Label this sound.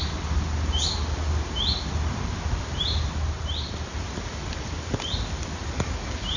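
bird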